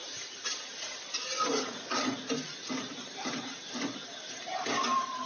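Steel ladle scraping and clinking against an aluminium kadai as onions and green chillies are stirred, over a faint sizzle of frying. About four and a half seconds in, a sharp clink as the ladle is set down against the pan, which rings briefly.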